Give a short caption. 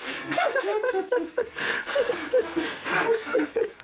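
Stifled giggling and snickering close to the microphone: runs of short, breathy bursts of suppressed laughter.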